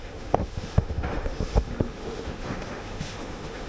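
Handling noise from a handheld camera being carried while walking: a steady rustle on the microphone with several sharp knocks in the first two seconds.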